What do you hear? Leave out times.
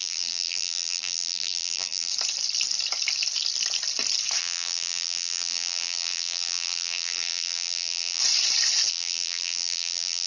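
Chicken drumsticks deep-frying in hot oil in a wok: a steady sizzle with scattered crackles.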